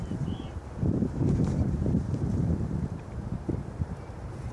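Wind buffeting the microphone, an uneven low rumble, with a few faint knocks and rustles as the phone brushes the jacket fabric.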